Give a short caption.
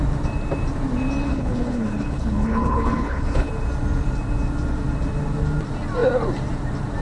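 Steady low rumble inside a stopped taxi's cabin: the engine idling with street traffic outside.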